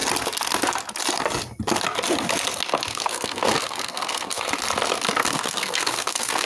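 Toy packaging crinkling and rustling as it is handled and opened, a dense run of small crackles with a short break about one and a half seconds in.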